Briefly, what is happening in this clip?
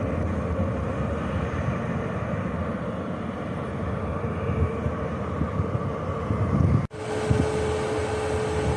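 A train running past and moving away, its rumble with a few held tones slowly fading.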